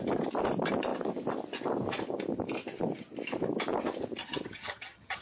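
A utensil stirring in a cooking pot with rapid, continuous scraping and knocking, easing off about five seconds in.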